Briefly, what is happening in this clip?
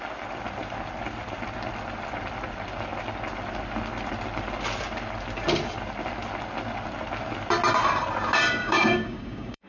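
Pot of instant noodles and eggs simmering on a gas burner, a steady bubbling hiss.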